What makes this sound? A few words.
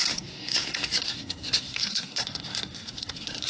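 foil wrapper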